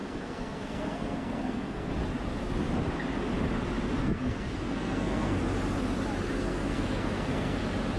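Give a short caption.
Busy pedestrian street ambience: a steady wash of crowd chatter under a steady low engine hum from motor vehicles working in the street.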